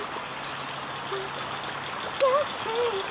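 Steady rush of a shallow creek flowing over ripples. From about halfway through, a girl's voice hums a wordless tune with held, gliding notes.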